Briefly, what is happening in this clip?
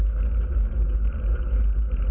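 Loud, steady wind rumble on a moving action camera's microphone, with a steady drone of travel noise under it and no breaks.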